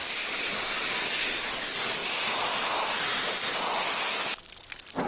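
Garden hose pistol-grip spray nozzle spraying water onto a feathered chicken carcass, wetting the feathers down so they don't stick everywhere during skinning: a steady hiss that cuts off suddenly about four seconds in.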